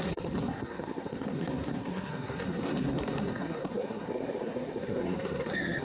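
Small motorbike running along a rough dirt track, its engine note steady under a rumble of wind and tyre noise, with irregular sharp clicks and knocks from stones and bumps. A brief high chirp about five and a half seconds in.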